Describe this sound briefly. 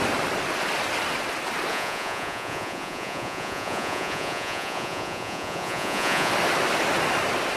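Ocean surf ambience: waves washing onto a beach.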